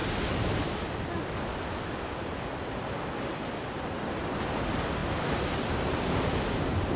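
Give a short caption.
Ocean swell and breaking surf washing continuously, with wind on the microphone.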